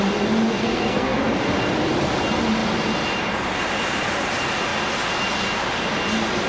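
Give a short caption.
Articulated lorry's diesel engine running while the lorry creeps forward at low speed.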